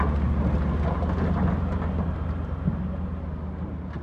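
Steady diesel engine hum from the excavator and the idling dump truck, with rock and shale clattering and knocking into the truck's steel dump bed as the excavator bucket unloads. The sound fades away near the end.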